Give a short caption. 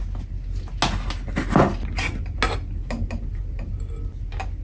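A steady rustling.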